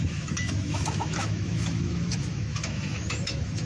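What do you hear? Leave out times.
Irregular sharp metallic clicks and taps as a new brake pad and its clip are worked into a disc brake caliper with fingers and a screwdriver, over a low steady background sound.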